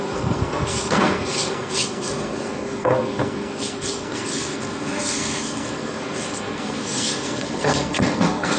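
Scattered knocks and bumps of objects being handled and set down, the sharpest about two and a half seconds in and a cluster near the end, over a faint steady hum.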